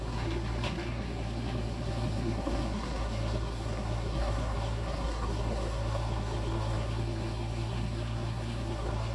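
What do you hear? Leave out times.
Diesel engine of a JCB 3DX backhoe loader running steadily as the backhoe digs earth and loads it into a tractor trolley, with the tractor's engine running alongside. A few sharp knocks from the bucket and dropping rocks and soil come through.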